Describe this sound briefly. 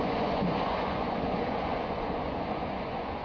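Storm-sewer geyser.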